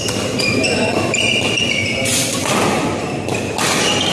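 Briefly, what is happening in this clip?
Badminton rackets striking a shuttlecock during doubles rallies: sharp cracks at irregular intervals, echoing in a large hall, with players' voices calling out between shots.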